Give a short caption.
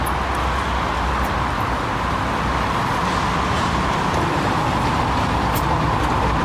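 Street traffic noise.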